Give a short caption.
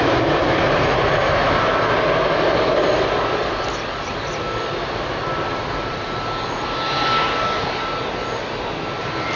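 Boeing 737-700's CFM56 jet engines at takeoff thrust.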